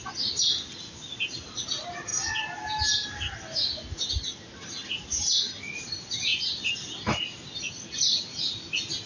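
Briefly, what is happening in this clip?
Birds calling and chirping throughout.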